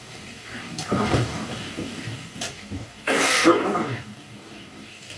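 A man coughs into his hand about three and a half seconds in: one harsh, loud cough, the loudest sound here.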